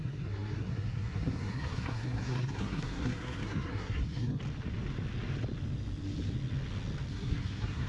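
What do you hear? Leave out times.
Wind buffeting the camera microphone and mountain bike tyres rolling over a dirt trail on a fast descent, a steady rushing noise heaviest in the low end.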